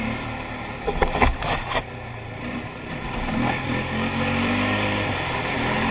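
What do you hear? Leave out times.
ATV engine revving up and down over and over while riding a muddy trail.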